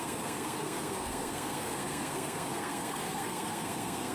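Steady rush of a shallow, rocky river flowing over stones, an even unbroken noise.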